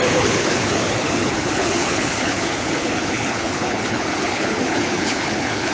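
Surf breaking on a rocky shore and sandy beach: a steady, even rush of noise.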